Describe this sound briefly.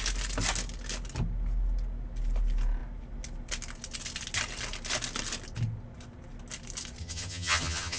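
Trading-card pack wrappers from 2023 Topps Cosmic Chrome being torn open and crinkled by hand. The crackling comes in irregular clusters with short quieter pauses between packs.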